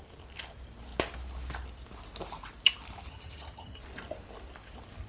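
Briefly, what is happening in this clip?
Close-miked chewing and crunching of a meal of prawns in chilli sambal, rice and raw leafy vegetables, with many scattered crisp bites and mouth clicks.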